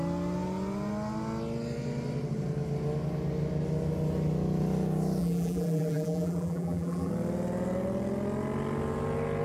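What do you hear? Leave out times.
Motorcycle engines accelerating through a bend, the pitch climbing through the gears in repeated rising sweeps.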